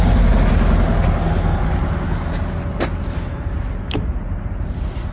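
Low rumble of a motor vehicle's engine, loudest at first and slowly fading, with two sharp clicks in the middle.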